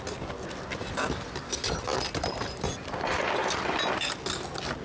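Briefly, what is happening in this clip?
Asphalt ridge cap shingles being pried up with a hammer and flat bar: irregular taps, clicks and scrapes of metal against gritty shingle.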